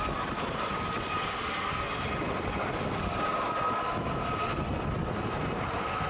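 Helicopter flying over, its rotor and engine noise loud and steady, with a steady high whine running through it.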